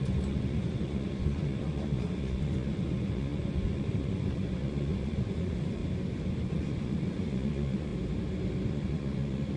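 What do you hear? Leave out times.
Inside the cabin of an airliner taxiing after landing: a steady low rumble from the idling engines and the rolling wheels.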